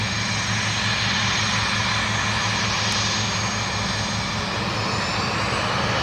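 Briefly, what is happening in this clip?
Dassault Falcon 50's three turbofan engines running with a steady whine and low hum as the jet rolls slowly along the runway.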